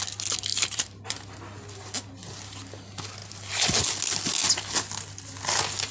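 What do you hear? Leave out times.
Clear plastic stretch wrap on a parcel crinkling and tearing as it is pulled open by hand, in irregular bursts.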